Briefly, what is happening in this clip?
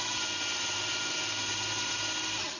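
Cordless drill boring into wood.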